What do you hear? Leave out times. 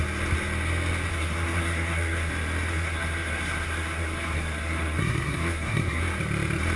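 Small all-terrain vehicle engine running steadily under way on a dirt road.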